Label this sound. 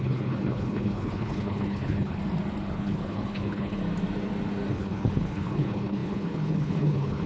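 machine hum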